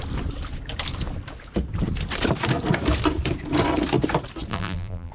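A large gaffed fish hauled aboard a fibreglass boat, thrashing against the hull floor: a rapid, irregular run of knocks and slaps from about a second in, stopping shortly before the end.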